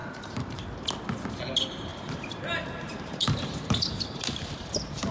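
A basketball bouncing on a hard indoor court during a game, heard as scattered sharp knocks among players' voices.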